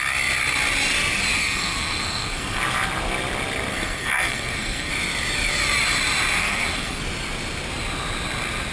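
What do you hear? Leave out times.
A helicopter flying over and around the camera.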